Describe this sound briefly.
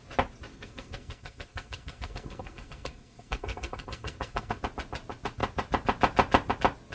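Quick, steady patting with a damp baby wipe on wet paint on a paper journal page, blending the colours and giving the paint texture.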